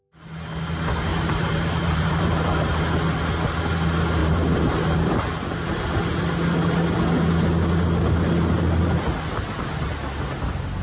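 Older 9.9 hp outboard motor running steadily under way, heard through a loud, even rush of wind and water noise. It starts just under half a second in.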